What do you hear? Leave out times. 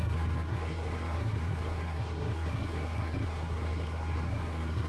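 Case IH 7120 Magnum tractor's diesel engine and cab drone under load, pulling a slurry tanker that is spreading manure.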